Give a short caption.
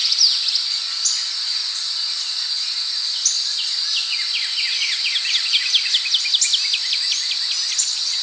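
Outdoor nature ambience: a steady high-pitched insect drone, with birds calling in quick trilled runs several times.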